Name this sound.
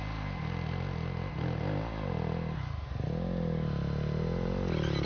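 motorcycle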